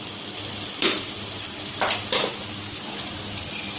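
Chicken pieces, tomatoes and spice masala sizzling steadily in a pot being browned, with three sharp taps, one about a second in and two close together around two seconds in.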